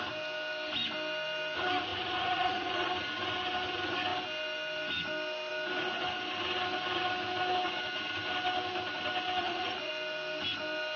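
CNC engraving router cutting small lettering into a metal plate: a steady cutting hiss under motor tones that step between a few pitches every half second or so as the machine moves.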